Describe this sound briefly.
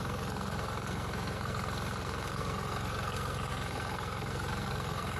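Engine of a walk-behind mini tiller running steadily while it drives a paddy reaper attachment cutting rice.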